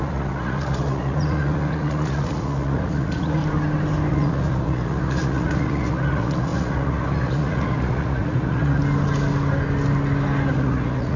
Linum, Fehrbellin, Germany - cranes crossing
cranes (german: Kraniche) on their way to the rest places near the Linum ponds. In the beginning of the recording, a flock of geese is leaving the place first.
(Sony PCM D50, DPA4060)
October 2018